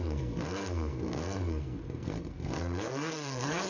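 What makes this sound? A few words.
car engine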